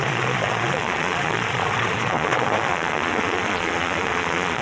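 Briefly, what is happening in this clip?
Steady rushing and splashing of swimming-pool water.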